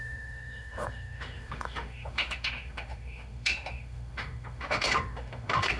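Steel grapple hardware being worked by hand: a sharp metal clank right at the start that rings on for a couple of seconds, then scattered clicks and knocks as the cylinder and its pin are worked into line on the mount.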